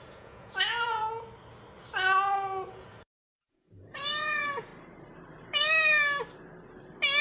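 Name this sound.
cat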